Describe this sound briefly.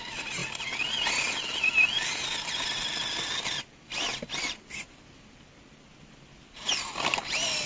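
Small electric motor and gears of a 1/24 scale RC crawler whining, the pitch rising and falling with the throttle and cutting out and starting again several times.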